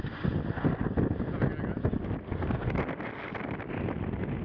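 Strong wind buffeting the microphone aboard a Dragon keelboat sailing in far too much wind, a loud, steady low rumble of wind noise.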